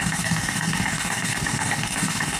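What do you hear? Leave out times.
Small electric motor of a homemade sausage-wobbling machine running, whirring and rattling as it swings a crank arm round.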